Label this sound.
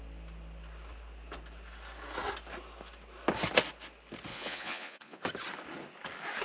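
metal hardware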